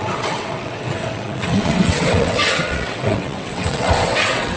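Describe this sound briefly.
Vertical form-fill-seal packing machine running, a steady mechanical clatter with repeated short clacks from its moving parts.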